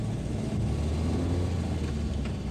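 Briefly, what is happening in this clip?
Suzuki Carry pickup's engine running steadily while driving, heard from inside the cab, with a whine that slowly rises and falls in pitch.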